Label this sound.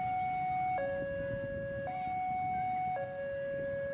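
crossing alarm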